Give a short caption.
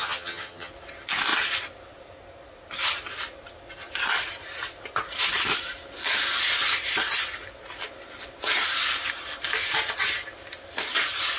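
Pages of a paper album photobook being turned one after another by hand.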